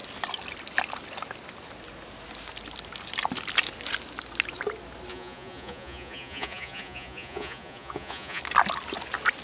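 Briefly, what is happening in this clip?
Muddy water sloshing and splashing in a shallow dug trench, with scattered small clicks and soil rustles.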